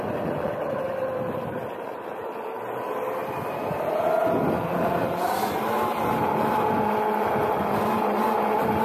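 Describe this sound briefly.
Whine of the Sotion aftermarket electric motor on a Surron electric dirt bike under riding load, its pitch rising and falling with speed.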